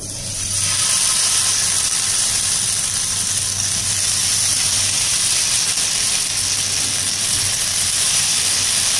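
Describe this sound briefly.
Paneer, capsicum and onion skewers sizzling in hot oil on a grill pan, a steady hiss.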